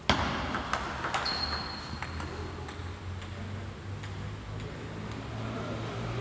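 Table tennis ball clicks: a sharp loud hit about three-quarters of half a second in, then a few quicker light clicks of the celluloid ball on bat, table and floor that thin out as the rally ends.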